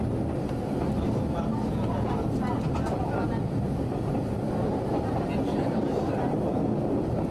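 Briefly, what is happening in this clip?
CP 9500-series narrow-gauge diesel railcar running along the line, heard from the front cab: a steady, loud running noise from the engine and the wheels on the rails.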